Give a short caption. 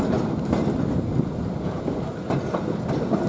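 A passenger rail car rolling along at low speed, heard from on board: a steady rumble with the wheels clicking over rail joints.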